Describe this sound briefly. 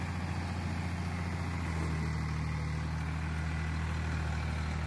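Ford 3000 tractor's three-cylinder engine running steadily with a low, even hum, its pitch shifting a little a few times as it is driven.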